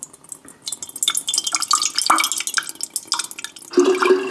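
Thick tomato sugo pouring through a stainless steel funnel into a glass jar: a quick, irregular run of drips, plops and wet clicks, one plop ringing briefly about two seconds in.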